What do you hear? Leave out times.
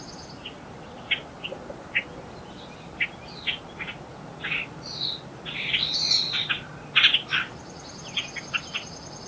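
Woodland birds singing.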